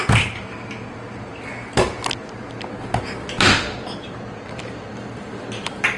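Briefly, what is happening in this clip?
A handful of short, sharp taps and knocks over a quiet room.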